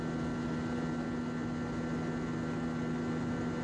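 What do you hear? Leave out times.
Steady cabin drone of an Airbus A320 in flight, heard from a seat beside the engine: jet engine hum and rushing airflow, with several steady humming tones over an even roar.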